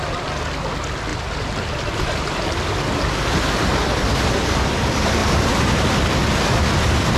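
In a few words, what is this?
river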